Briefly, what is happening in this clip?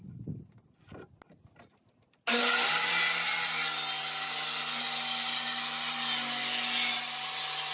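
Corded Porter-Cable circular saw cutting across a wooden board: a few light handling clicks.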